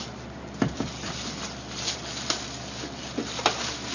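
A few scattered sharp knocks and taps as a boxed MIG welder and its packaging are handled, the strongest about a second in, over a steady low hum.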